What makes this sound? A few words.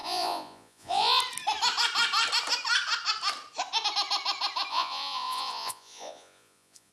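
baby laughter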